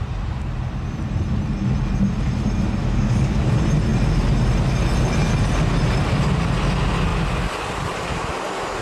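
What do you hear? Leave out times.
Class 35 Hymek diesel-hydraulic locomotive with its Maybach engine running as it approaches.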